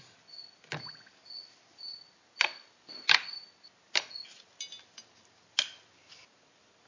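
Sparse light clicks and taps of small steel gun parts being handled and set into a plastic tub of liquid, over near silence. A faint high chirp repeats about twice a second and stops about three and a half seconds in.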